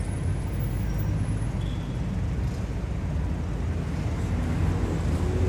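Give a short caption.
Steady low background rumble.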